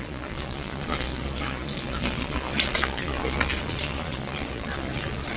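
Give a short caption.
Several pigs eating wet feed from a trough: many short wet smacks and chewing sounds in quick, irregular succession.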